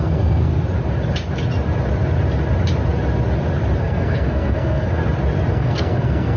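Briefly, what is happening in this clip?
Steady low drone of running workshop machinery, with scattered sharp metallic clinks as steel truck leaf springs are handled and knock together.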